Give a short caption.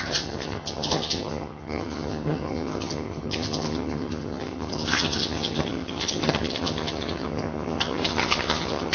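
Plastic flour packet crinkling and rustling in the hands as flour is shaken out of it into a steel pot, in irregular crackles, over a faint steady hum.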